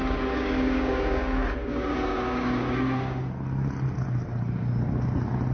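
A held sound of several steady tones over a hiss cuts off suddenly about three and a half seconds in. After it, a GMD SD40-2 diesel-electric locomotive's 16-cylinder two-stroke EMD engine runs with a steady low drone, pulling a slow-moving freight.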